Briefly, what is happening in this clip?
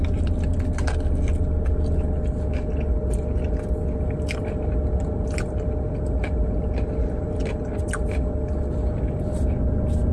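A person biting into and chewing a pressed Cuban sandwich on crisp bread, giving many small scattered crunches, over a steady low hum.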